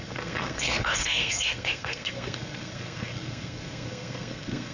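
Soft whispering, short breathy hisses from about a half to two seconds in, then quiet room tone.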